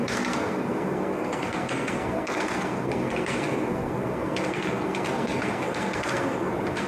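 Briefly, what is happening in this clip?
Computer keyboard being typed on in short runs of keystrokes with brief pauses between, as a printf line of C code is entered. A faint steady hum sits underneath.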